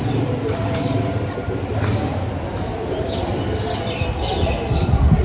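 Outdoor ambience: small birds chirping, a string of short falling calls, over a low rumble that swells about four and a half seconds in.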